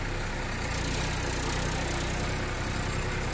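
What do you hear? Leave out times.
A motor running steadily, with an even low hum and no change in speed.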